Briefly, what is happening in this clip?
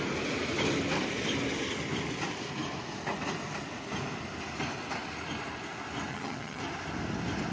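John Deere 6215R tractor's six-cylinder diesel running under load while pulling a John Deere 1433 square baler, with the baler working.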